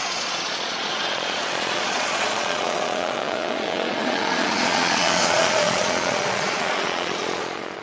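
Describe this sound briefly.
Jet airliners landing, the steady rush of their engines as each passes close.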